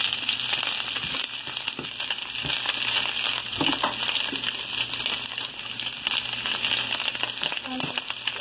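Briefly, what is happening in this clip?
Bacon frying in a stainless steel skillet: a steady sizzle thick with fine crackles of spitting fat.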